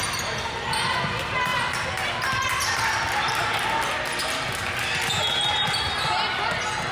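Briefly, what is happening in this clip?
A basketball dribbling and bouncing on a hardwood gym floor during play, with indistinct voices echoing in a large hall. A steady low hum runs underneath, and several short high squeaks come and go.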